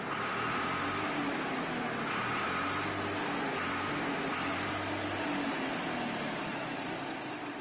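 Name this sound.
tractor engine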